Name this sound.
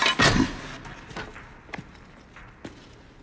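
thump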